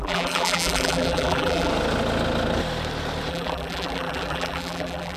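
Fiat Ducato van's engine starting with a short low burst, then running steadily as the van pulls away over gravel.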